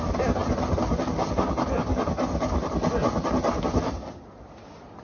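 Dense rumbling, rustling noise on the camera's microphone, stopping suddenly about four seconds in and leaving quiet outdoor ambience.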